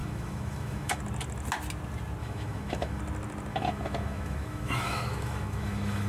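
A few sharp metallic clicks and knocks from hand work on the underside of a car at the power steering rack, the loudest about one and a half seconds in, over a steady low hum.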